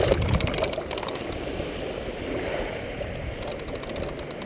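Shallow water sloshing and splashing around wading legs, with a low splash or bump right at the start.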